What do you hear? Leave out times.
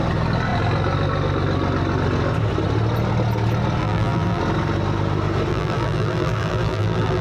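Vehicle engine running steadily.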